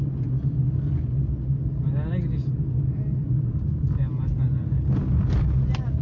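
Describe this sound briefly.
Steady engine and road noise inside a moving car's cabin, with voices in the car now and then.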